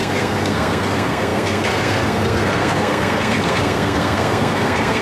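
Factory electric bell ringing continuously through a large hall, the signal for the lunch break, with a rattling, echoing ring that builds slightly in level.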